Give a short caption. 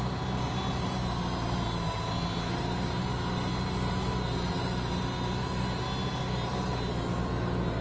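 Indmar V8 inboard engine of a direct-drive ski boat idling steadily, warmed up after about 30 minutes of running and running smooth.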